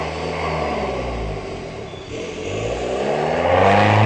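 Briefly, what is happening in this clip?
Jaguar XE's 2.0-litre four-cylinder turbodiesel, fitted with a tuned aftermarket exhaust, revved repeatedly while standing, the pitch rising and falling with each blip.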